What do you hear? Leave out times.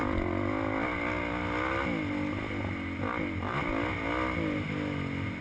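Dirt bike engine revving up and down over and over as it is ridden over rough, rutted trail, with clatter and knocks from the bike over the bumps. It heard from a helmet-mounted camera.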